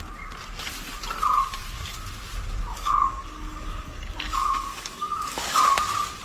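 A bird calling: short notes at one pitch repeated about every second or so, over a faint steady tone at the same pitch, with a few brief rustles, the loudest near the end.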